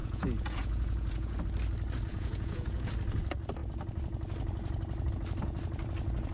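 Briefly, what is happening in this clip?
A motor running steadily, a low rumble with a constant hum.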